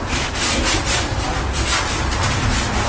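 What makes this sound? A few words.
paintbrush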